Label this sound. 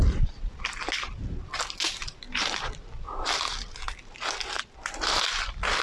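footsteps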